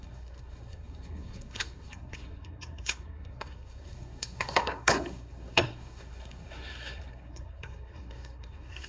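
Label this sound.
ratchet wrench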